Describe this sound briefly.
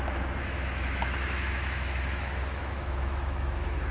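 New Holland tractor's diesel engine running steadily as it works a field with a reversible plough, heard from outside at a distance.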